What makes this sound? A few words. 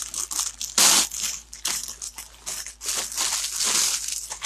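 packaging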